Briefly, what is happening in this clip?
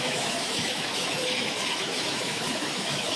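Heavy rain mixed with hail pouring down steadily, an even dense hiss that does not let up.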